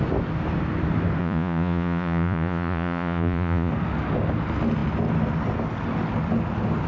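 Steady street traffic noise with a tram approaching on the rails, and wind buffeting the microphone. A faint low hum runs under the din.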